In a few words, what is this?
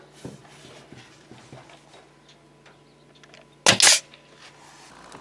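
nail gun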